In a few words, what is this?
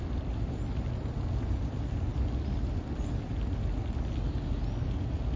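duck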